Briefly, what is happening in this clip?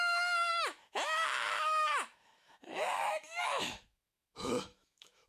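A human voice doing made-up Homo ergaster calls: a short grunt.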